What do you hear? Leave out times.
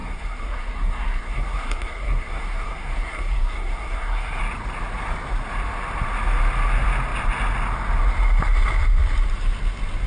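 Scraping hiss of sliding over packed snow, with wind buffeting the camera microphone.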